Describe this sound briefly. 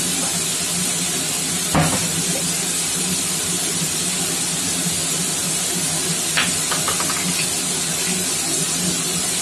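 Shrimp and tomatoes sizzling steadily in a non-stick wok, over a steady low hum.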